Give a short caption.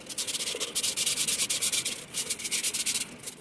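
Abrasive pad scrubbing the metal surface of a brass bowl: runs of quick rubbing strokes with a gritty hiss, broken by short pauses.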